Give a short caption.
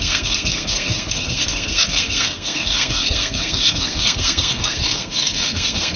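An aogami carbon steel bunka knife being sharpened on a soaked King 1000 whetstone: quick, repeated back-and-forth strokes of steel scraping across the wet stone.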